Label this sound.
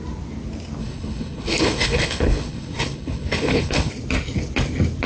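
hands digging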